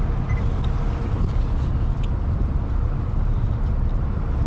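Boat under way on the river, its engine making a loud, steady low rumble.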